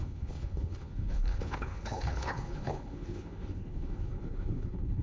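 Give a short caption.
A steady low hum.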